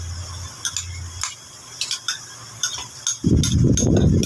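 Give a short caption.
Metal spoon clinking against a ceramic bowl while sliced cucumber is tipped in and mixed into raw fish, in a string of sharp clicks.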